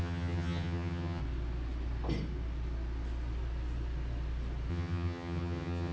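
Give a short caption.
Steady low hum of a rooftop air conditioner running.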